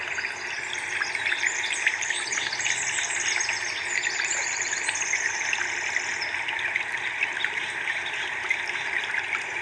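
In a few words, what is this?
water trickle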